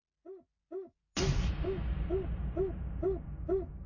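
A short, low hooting tone repeating about twice a second, first twice on silence, then over a steady hiss of room noise that starts about one and a half seconds in.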